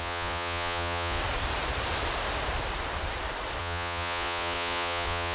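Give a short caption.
Baltic Sea surf washing onto the beach: a steady rushing, with wind rumbling on the microphone.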